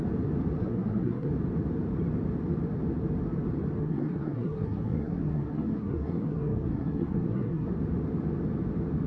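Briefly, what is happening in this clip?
Passenger airliner cabin noise in flight: a steady, low rumble of engine and airflow noise that stays even and unbroken.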